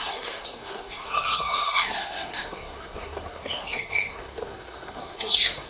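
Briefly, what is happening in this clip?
Amazon parrots calling.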